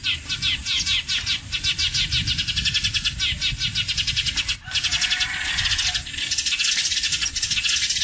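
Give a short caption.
A flock of sparrows chirping together in a dense, fast chatter of short high calls.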